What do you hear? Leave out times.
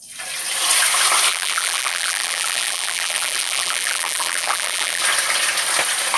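Seasoned snapper going into a skillet of hot oil.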